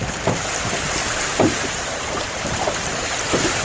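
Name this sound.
waves on hull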